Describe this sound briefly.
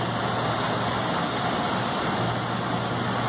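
Interior running noise of an MBTA Red Line 1900-series subway car moving through a tunnel: a steady rumble and rush of wheels on rail with a low motor hum.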